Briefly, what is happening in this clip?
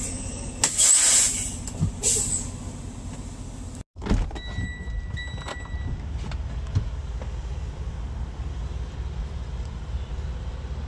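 Semi truck's diesel engine running low and steady as the rig creeps across the yard, with a few short, loud hissing bursts.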